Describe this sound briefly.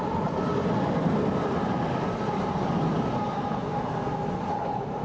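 Class 185 diesel multiple unit passing close at speed.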